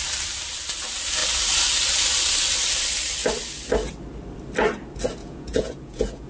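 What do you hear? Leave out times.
Lamb liver strips sizzling in a hot pan while being stirred with a silicone spatula.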